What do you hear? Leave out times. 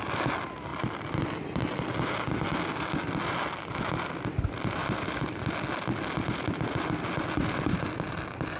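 Fireworks display going off in a rapid, continuous barrage: many sharp bangs over steady crackling.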